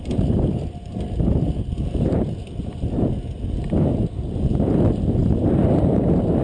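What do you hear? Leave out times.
Fixed-gear bicycle ridden fast in a race: road, tyre and wind noise on the action camera's microphone.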